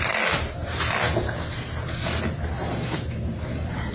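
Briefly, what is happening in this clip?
Scissors snipping through a plaster cast, a few short cutting sounds spaced out.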